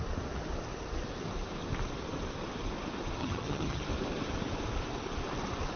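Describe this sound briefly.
Rocky forest stream rushing over boulders, with wind buffeting the microphone.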